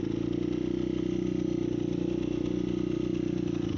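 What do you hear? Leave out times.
Yamaha YFZ450 quad's single-cylinder four-stroke engine running under way at a mostly steady throttle.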